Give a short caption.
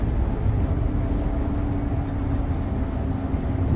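Cabin noise of a Scania OmniLink city bus driving at speed: a steady low rumble of engine and road noise, with a faint whine that slowly drifts in pitch.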